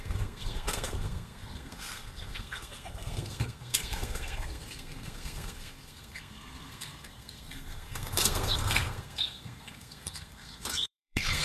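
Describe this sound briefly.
Homing pigeons' wings flapping now and then, with low soft pigeon cooing repeating through it.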